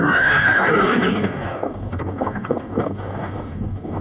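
A horse whinnies in one long wavering call lasting over a second, then hooves clop in scattered, uneven steps.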